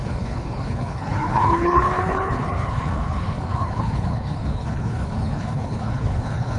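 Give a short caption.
Small electric motors of a foam RC C-17 model plane whining in flight.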